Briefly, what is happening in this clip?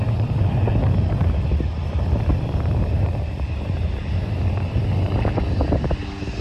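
Aircraft engine noise with a continuous low rumble.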